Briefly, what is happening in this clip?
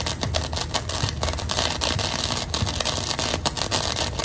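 Flux-core MIG welder arc crackling steadily as a bead is laid, welding a steel tab onto a minibike frame.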